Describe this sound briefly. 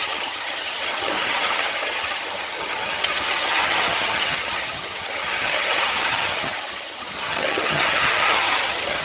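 Water rushing and splashing along a sailboat's hull as it sails at about 4 knots, a steady hiss that swells and eases unevenly, with wind on the microphone.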